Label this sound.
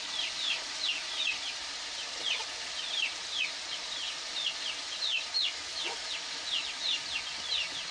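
poultry chicks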